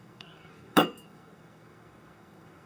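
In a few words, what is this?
file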